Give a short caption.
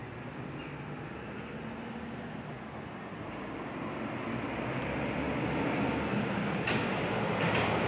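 A train running past, its rumble and wheel noise growing steadily louder.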